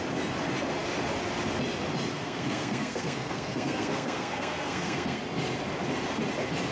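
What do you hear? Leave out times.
Blue sleeper coaches of the Hokutosei overnight limited express rolling past along a station platform, their wheels clacking over rail joints in a steady, repeating rhythm.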